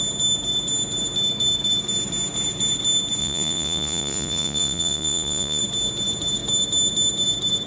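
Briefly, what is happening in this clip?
A laser machine with a 100 W metal-tube CO2 laser punching holes in heavy paper: a steady high-pitched whine with fast ticking over a low hum.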